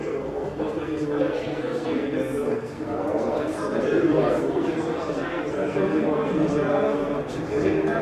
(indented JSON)
{
  "title": "Český Krumlov, Tschechische Republik - Restaurace U Zelené Ratolesti",
  "date": "2012-08-07 20:15:00",
  "description": "Český Krumlov, Tschechische Republik, Restaurace U Zelené Ratolesti, Plešivec 245, 38101 Český Krumlov",
  "latitude": "48.80",
  "longitude": "14.31",
  "altitude": "489",
  "timezone": "Europe/Prague"
}